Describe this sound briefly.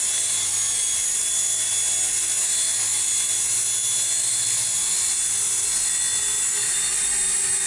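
Genius CP V2 micro RC helicopter running.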